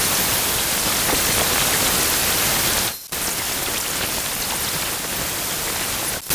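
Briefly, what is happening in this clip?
Electric angle grinder with a buffing disc polishing an aluminium engine head cover, played back sped up so that it comes out as an even hiss.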